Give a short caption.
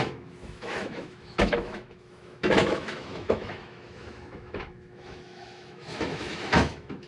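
Irregular knocks, clunks and scrapes as a sheet-metal RV range-oven is set into its wooden cabinet opening and shifted into position.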